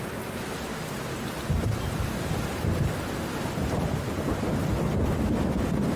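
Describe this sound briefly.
Steady rain falling, with low rumbles of thunder.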